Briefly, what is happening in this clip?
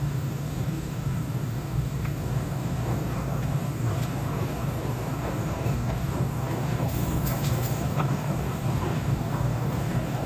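Continental Girbau commercial front-load washer running: a steady low hum with the rush of water spraying into the drum, and a few faint ticks.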